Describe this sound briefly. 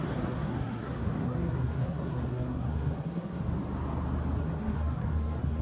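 Subaru Impreza WRX STI's turbocharged flat-four engine idling: a steady low hum through the BLITZ exhaust.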